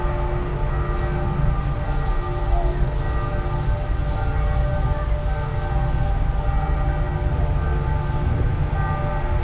all the mornings of the ... - aug 4 2013 sunday 08:56